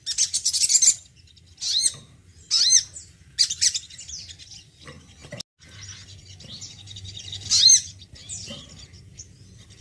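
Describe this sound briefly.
Male sogon, a small nectar-eating sunbird, singing.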